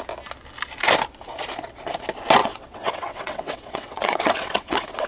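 A small cardboard mystery box being torn open by hand: scattered scrapes and tearing of the card, with a few sharp snaps of the flaps.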